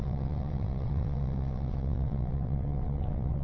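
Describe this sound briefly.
MÁV M61 'Nohab' diesel locomotive idling at a standstill, its two-stroke V16 EMD 567 engine giving a steady low drone with a faint higher hum. A few faint clicks are heard over it.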